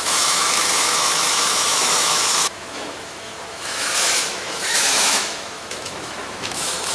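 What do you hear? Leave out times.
Factory workshop noise: bursts of hissing and rubbing, mechanical in character, of uneven length, starting and stopping abruptly several times.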